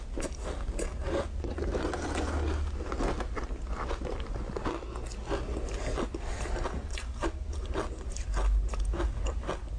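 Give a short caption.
Close-up crunching and chewing of soft ice dusted with milk powder: a dense, continuous run of crisp crunches as mouthful after mouthful is bitten through.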